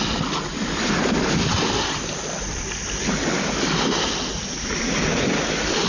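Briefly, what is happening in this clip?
Small waves washing onto a sandy beach, the wash swelling and easing several times, with some wind on the microphone.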